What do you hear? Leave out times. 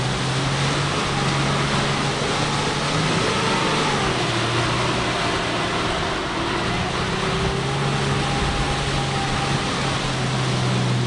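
An off-road 4x4's engine running at moderate, shifting revs while driving, its note rising and falling in small steps.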